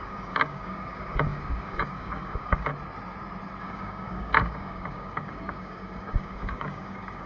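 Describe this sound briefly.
Fire engine running steadily at the pump panel, its engine and fire pump giving a steady hum.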